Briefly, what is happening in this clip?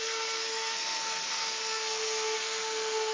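Makita plunge router running at steady speed with a constant whine, its V-groove bit cutting a groove along a wooden headboard as it is pushed along a parallel fence.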